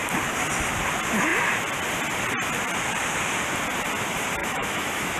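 Water rushing steadily over a dam spillway.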